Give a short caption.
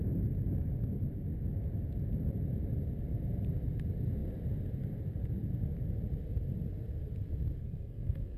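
Steady low rumble of wind buffeting the camera's microphone while cycling along at speed, with a few faint ticks from the bike.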